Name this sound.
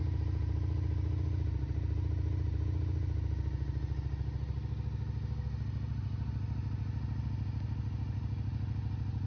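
motorcycle exhaust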